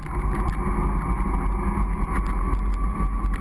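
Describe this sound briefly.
Steady rumbling noise of a fatbike ridden over a snow-packed road, picked up by a camera mounted on the bike: wind on the microphone mixed with the fat tyres rolling over snow.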